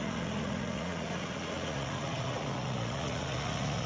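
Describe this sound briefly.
Kubota BX25D compact tractor's three-cylinder diesel engine running steadily while the tractor drives.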